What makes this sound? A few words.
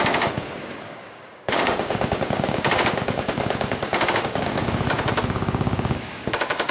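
machine gun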